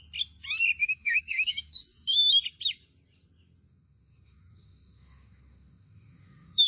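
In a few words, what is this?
magpie-robin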